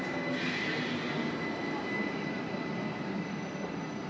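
Bernese Oberland Railway narrow-gauge electric train close by: a steady running hum with a thin high whine, and a short hiss about a second in.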